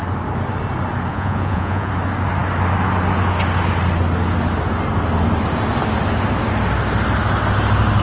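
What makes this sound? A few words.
vehicle engine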